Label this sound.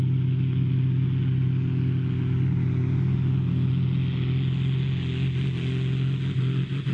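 tractor engine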